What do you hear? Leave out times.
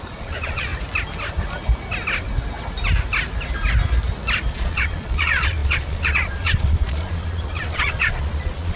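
Birds calling: a run of short, quick chirps.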